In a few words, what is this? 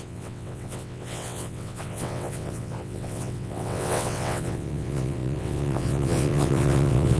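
vehicle engine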